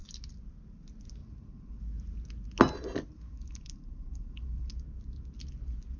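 Soft cooked fruit squelching as it is squeezed and mashed by hand in a small stainless saucepan, with scattered short wet clicks. About two and a half seconds in there is one sharp metallic clink with a brief ring.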